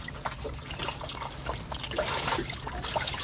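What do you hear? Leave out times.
Pliers working a hose clamp and a coolant hose off the engine's water pump: small clicks and scrapes.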